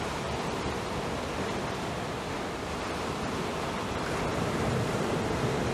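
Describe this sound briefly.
Small Caspian Sea waves washing over the rock riprap at the foot of a seawall.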